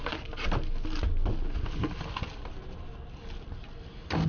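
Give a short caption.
Foil trading-card packs crinkling and rustling as they are pulled out of a cardboard hobby box and dropped onto a table.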